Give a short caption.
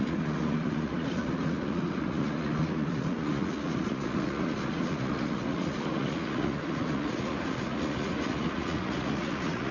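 Class 08 diesel shunter's English Electric six-cylinder engine running as it hauls a rake of open box wagons past.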